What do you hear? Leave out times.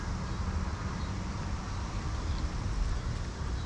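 Street traffic.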